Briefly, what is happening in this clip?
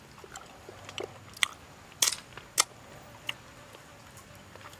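Close-up eating sounds: a man chewing and smacking mouthfuls of steamed fish and noodles, with many short clicks and scrapes of a plastic spoon and chopsticks against the plate and a small cup.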